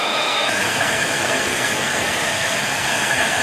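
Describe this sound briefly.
Jet engine of an F-35A idling on the ground, its Pratt & Whitney F135 turbofan heard as a steady rushing hiss with high whining tones.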